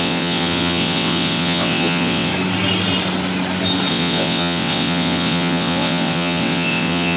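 Rice and butter frying on a large flat steel griddle: a steady sizzle over a constant low hum, with a few light clicks of utensils.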